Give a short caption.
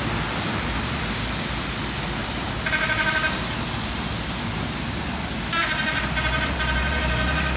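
Road traffic on a rain-wet road: a steady hiss of tyres and spray with a low engine hum.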